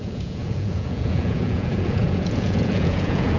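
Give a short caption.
Ryko SoftGloss MAXX 5 soft-cloth car wash working over the car, heard from inside the cabin: a steady low rumble of water spray and wash cloth sweeping across the windshield and body.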